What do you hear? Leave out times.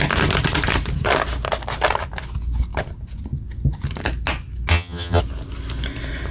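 A deck of oracle cards being shuffled by hand.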